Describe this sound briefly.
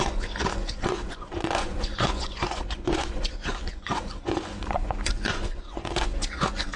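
Ice chunks coated in matcha powder being bitten and chewed right at a clip-on microphone: a continuous run of crisp, irregular crunches.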